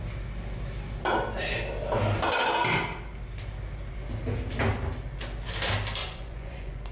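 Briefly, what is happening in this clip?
Perforated steel plate being set on a stand inside an aluminium pressure pan and shifted into place, metal clattering and scraping on metal.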